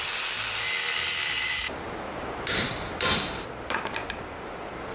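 Angle grinder cutting back the cast collar of an axle housing to reach weldable steel. The disc grinds steadily with a high whine, stops about two seconds in, then bites again in two short bursts, followed by a few light metallic clicks.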